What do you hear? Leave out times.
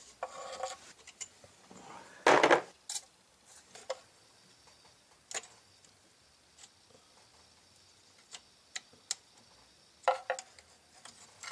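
Hands working at the fuel and injector lines of a Chevy 6.2 diesel engine: scattered metal clicks, scrapes and rattles of lines, clips and fittings being handled.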